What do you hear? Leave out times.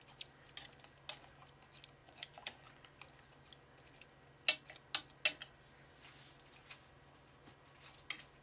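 Wooden chopsticks stirring sliced vegetables in water in a saucepan: irregular clicks and taps against the pot, a few of them louder, with small wet sloshing sounds.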